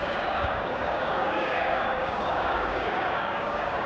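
Football stadium crowd: a steady, even noise of many spectators' voices.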